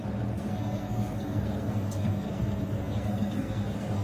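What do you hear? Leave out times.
Nordex N27 wind turbine running, its nacelle giving a steady mechanical hum with a held tone over a low, uneven throb.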